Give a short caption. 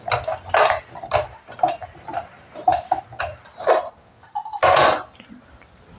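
Heavy old charcoal box iron knocking and clacking irregularly against the table as it is pushed back and forth over a shirt.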